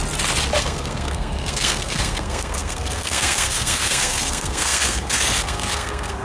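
A plastic bag and paper food packaging crinkling and rustling as they are handled, in irregular bursts for several seconds, loudest a little past the middle.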